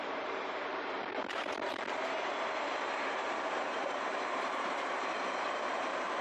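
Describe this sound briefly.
A truck's cab noise on the move: steady engine and road noise with a rattling cab.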